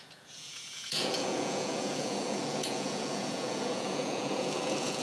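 Handheld butane kitchen torch, a torch head on a butane canister, lighting with a sharp click about a second in, then its flame hissing steadily as it browns the surface of a steak.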